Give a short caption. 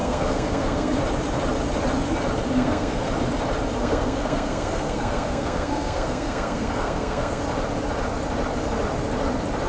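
Diesel locomotive engine running steadily at an even level.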